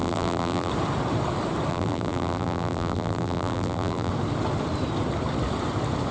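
Steady wash of sea waves and surf, an even rushing noise with no clear engine note.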